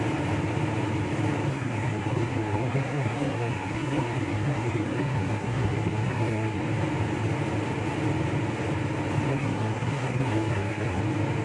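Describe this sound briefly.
Steady hum of a fan or blower running.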